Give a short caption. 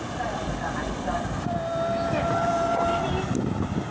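A small passenger ferry's engine running as it passes close by, with the wash of its wake, wind on the microphone and people's voices in the background.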